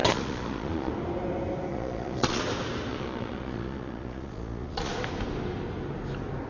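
Badminton rackets striking a shuttlecock in a rally: three sharp hits about two and a half seconds apart, over faint steady background noise.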